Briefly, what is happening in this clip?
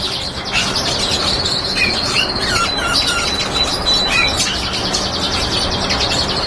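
Many caged songbirds chirping and singing together.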